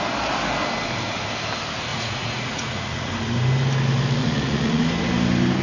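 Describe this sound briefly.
Motor vehicle engine moving along the street, its pitch rising and falling.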